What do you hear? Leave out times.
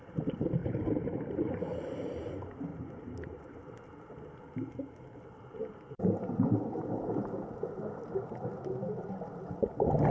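Underwater camera audio of a scuba diver breathing through a regulator.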